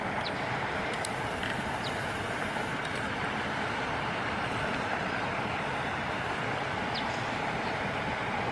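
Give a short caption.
Steady rush of flowing river water, with a few faint high ticks.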